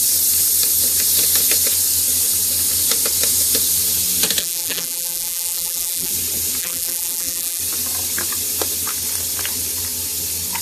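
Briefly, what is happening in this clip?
Ground beef sizzling in hot oil in a ceramic-coated frying pan.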